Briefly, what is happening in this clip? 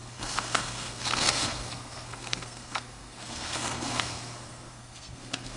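A nylon camera bag being unzipped and handled.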